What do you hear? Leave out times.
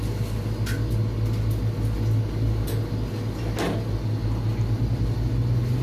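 Plastic flower pots and plastic bottles being handled and set down on a table: a few scattered knocks and clicks over a low steady hum.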